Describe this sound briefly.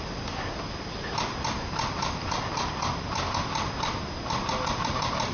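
Airsoft guns firing: a sharp click.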